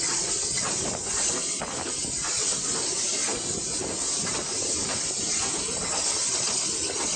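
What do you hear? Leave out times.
Passenger train running steadily along the line, heard at an open carriage window: a constant rush of wind over a low rumble of wheels on the rails.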